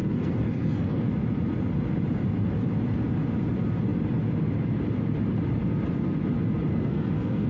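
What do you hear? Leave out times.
Jet airliner in flight, heard inside the cabin at a window seat over the wing: a steady roar of engines and rushing air, with a faint steady high whine.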